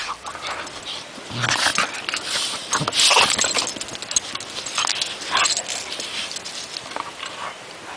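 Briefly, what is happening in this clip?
Two dogs play-fighting, mouthing each other.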